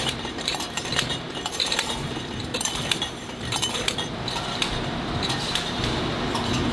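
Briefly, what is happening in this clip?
Oil-filter production line running: a steady machine din with frequent sharp metallic clinks of steel filter canisters knocking together on the conveyors.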